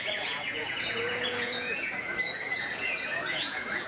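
Many caged songbirds at a singing contest singing at once: a dense, unbroken mass of overlapping quick chirps and whistles, with one short low steady whistle a little over a second in.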